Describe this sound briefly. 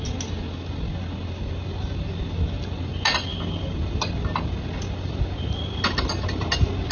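Metal fork and spoon clinking against a ceramic plate while eating: a scattered series of sharp clinks.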